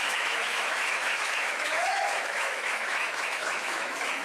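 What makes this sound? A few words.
applause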